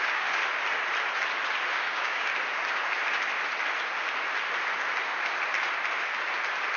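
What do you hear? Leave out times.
Audience applauding.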